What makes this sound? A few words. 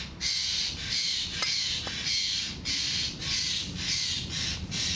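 bird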